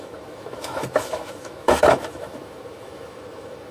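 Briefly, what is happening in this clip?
Scattered clicks and small knocks of hand work with a screwdriver on a vacuum cleaner motor's wire connectors and plastic housing.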